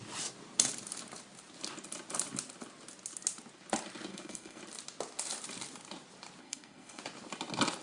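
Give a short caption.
Plastic shrink-wrap being picked at and peeled off a Blu-ray case: faint, irregular crinkling and crackling of the film, with the odd tearing sound.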